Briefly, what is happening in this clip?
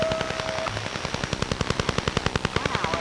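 The Duga-1 radar's shortwave signal, the 'Russian Woodpecker', as heard on a shortwave receiver: a rapid, even tapping that repeats without a break.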